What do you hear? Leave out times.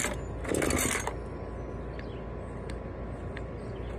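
Husqvarna two-stroke chainsaw being pull-started again and again: about ten short cord pulls, three in quick succession.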